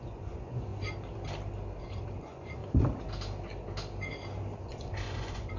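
A person chewing a mouthful of boiled potato, with faint small mouth clicks over a steady low hum, and a single short thump about two and a half seconds in.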